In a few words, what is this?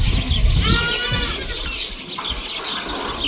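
goat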